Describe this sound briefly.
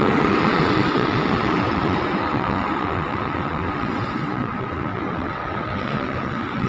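Dense rush-hour city traffic on a multi-lane road, a steady wash of engines and tyres from many vehicles.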